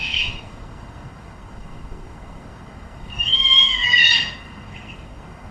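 Red fox mating call: two high, harsh screams. A short one comes at the start, and a longer, louder one about three seconds in that drops in pitch as it ends.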